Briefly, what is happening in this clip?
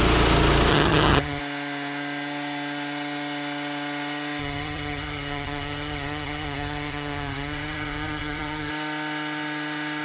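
Woodland Mills HM130Max portable band sawmill running under load, its band blade sawing lengthwise through a log.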